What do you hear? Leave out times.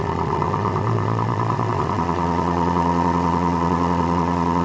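Single-engine light aircraft's piston engine and propeller running steadily at low power.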